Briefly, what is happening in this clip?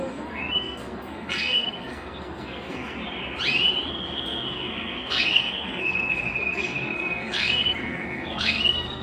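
Domestic canary (Belgian canary) singing.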